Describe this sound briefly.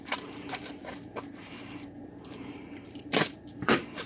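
Plastic bubble-wrap bag being slit with a folding utility knife and crinkled in the hands: scattered rustling and tearing with a few sharp clicks.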